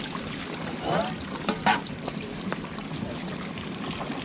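Water running and splashing over stainless steel plates on a stone slab as they are rinsed, with a couple of sharp metallic clinks of the plates just before two seconds in.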